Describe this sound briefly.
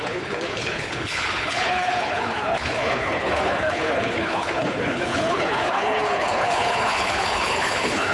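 Ice hockey arena game sound: a steady mix of voices from the crowd and players, with scattered knocks of sticks and puck.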